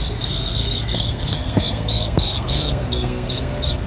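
Insect chirping outdoors: short high chirps repeated about four or five times a second, spacing out and thinning toward the end, over a steady low rumble. Two faint clicks come about two seconds in.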